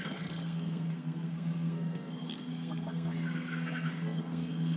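Outdoor river ambience: a steady low hum, with a few short high bird chirps about three seconds in and a brief sharp click a little before them.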